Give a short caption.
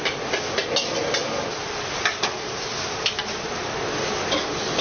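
Metal spatula scraping and clinking against a steel wok as noodles are stir-fried, with many short sharp clicks over a steady sizzle of frying.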